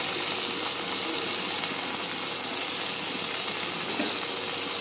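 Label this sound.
frying food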